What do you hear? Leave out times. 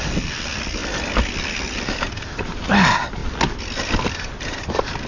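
Specialized Stumpjumper mountain bike ridden over rough, rocky singletrack: tyres rolling over dirt and rock, with the bike rattling and irregular sharp knocks.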